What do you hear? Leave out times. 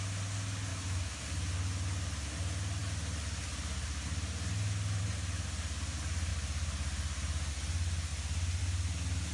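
Polaris RZR side-by-side's engine running at low speed as it creeps through a shallow pool.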